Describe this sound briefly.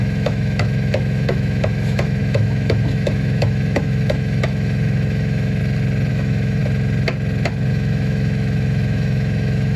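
An engine running steadily at a constant speed.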